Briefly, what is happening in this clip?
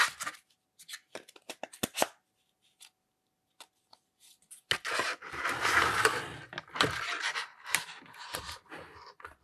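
Cardboard box and plastic toy parts being handled: several bursts of scraping and rustling, with scattered plastic clicks and knocks as a toy vacuum cleaner's hose and wand are pulled out and fitted together.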